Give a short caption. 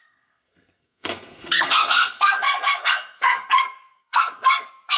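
Small dog barking in short, high barks. Four come spaced out.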